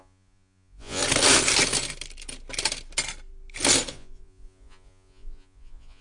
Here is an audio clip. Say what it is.
Sound effects > Other mechanisms, engines, machines
shop foley-011
bam, oneshot